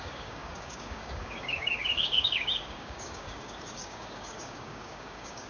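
A small songbird sings one short, jumbled warble that rises in pitch, about one and a half seconds in, over a steady outdoor hiss. A few faint, very high short notes come and go.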